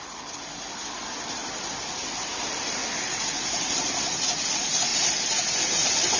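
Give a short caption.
Steam locomotive 60163 Tornado, an LNER A1 Pacific, running past hauling a rake of coaches.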